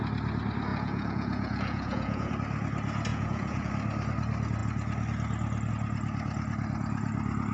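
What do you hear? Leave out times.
Heavy machine engine idling steadily, a constant low engine note that does not rev.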